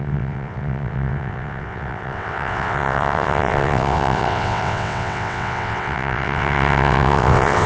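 Highway traffic: passing cars' tyre and engine noise swelling from about a third of the way in, loudest a little before the end.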